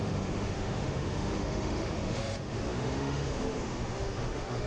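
Sport quad's engine running under throttle while riding, its revs rising and falling, with wind noise on the mounted camera. About halfway through the engine briefly drops off, then the revs climb again.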